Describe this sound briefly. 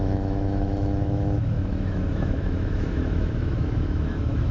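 Sport-bike engine of a Kawasaki Ninja running at a steady cruise, heard from the rider's seat with heavy wind rumble on the microphone.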